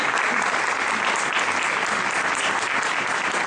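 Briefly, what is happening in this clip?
Audience applauding after a performance, dense clapping that slowly fades.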